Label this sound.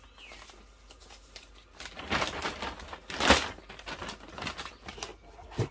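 plastic bag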